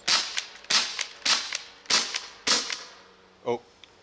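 Shots from a rifle built from two CO2-powered BB pistols mounted side by side: five sharp pops, about one every half second, stopping after nearly three seconds as the gun runs empty.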